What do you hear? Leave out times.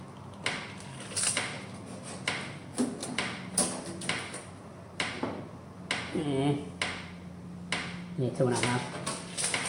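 Electric fence pulsing.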